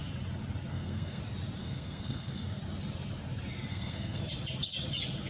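A quick run of short, high-pitched squeaking calls from an animal, about four seconds in, over a steady low rumble.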